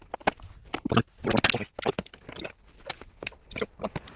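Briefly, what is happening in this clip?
Irregular clicks, taps and rattles of hands working stiff wires and hardware at a metal electrical outlet box, with a few sharper knocks.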